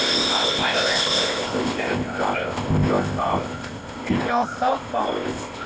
Northwest Berkeley, Berkeley, CA, USA - transfer station West Berkeley
being interviewed by Sam Harnett for KQED program / California report / about field recording and Aporee while recycling beer bottles .. $6.57 received